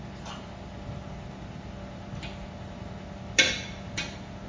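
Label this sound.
knife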